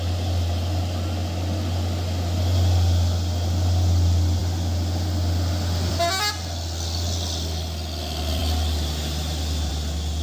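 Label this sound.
truck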